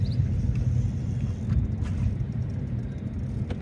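A boat's motor running in a steady low rumble, with a few short high chirps at the very start.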